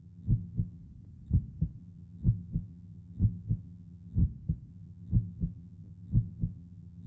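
A slow, steady heartbeat: paired lub-dub thumps about once a second, over a faint low rumble.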